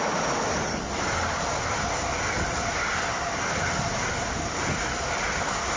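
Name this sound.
train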